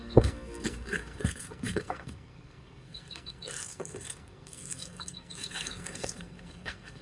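Stones knocking and scraping as they are lifted and set down in the ash of a cold fire pit, with scuffs of ash and twigs being pushed aside; the sharpest knock comes about half a second in. Two short runs of rapid, high chirping sound a little past the middle.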